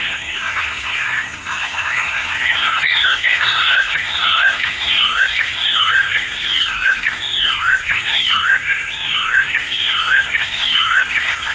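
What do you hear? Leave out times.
Wild birds calling.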